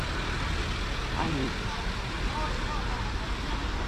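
Steady low rumble of city road traffic, with faint voices briefly heard in the background.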